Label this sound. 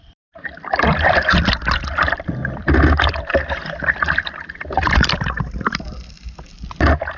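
water splashing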